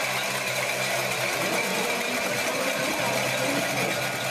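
A stadium crowd ringing many cowbells at once, Mississippi State's game-day tradition, in a dense, steady metallic clatter, with crowd noise underneath.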